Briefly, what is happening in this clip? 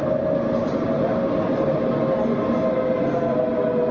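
Electric S-Bahn commuter train at a station platform: a steady rumble with a whine of several tones, one of them slowly falling in pitch.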